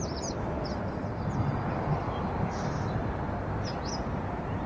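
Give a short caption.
Small birds chirping in short, scattered calls over a steady low rumble of distant airport and aircraft noise.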